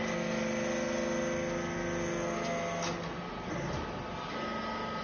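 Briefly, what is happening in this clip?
Hydraulic metal-chip briquetting press working.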